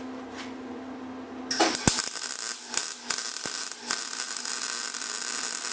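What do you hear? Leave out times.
MIG welder arc crackling and sizzling as a bead is run.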